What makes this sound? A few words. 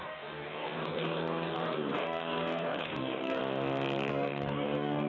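pit bike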